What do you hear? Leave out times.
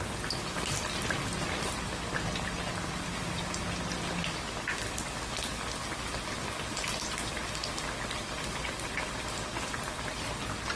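Battered sweet potato slices deep-frying in hot oil in a wok: a steady sizzle with scattered crackling pops.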